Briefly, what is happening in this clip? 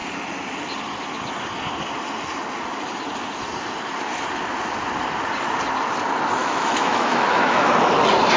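Twin jet engines of an Airbus A330-200F freighter heard across the airfield.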